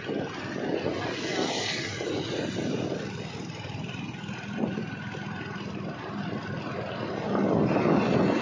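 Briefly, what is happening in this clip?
Motorcycles running along a road, the engine hum mixed with steady road noise and wind buffeting the microphone.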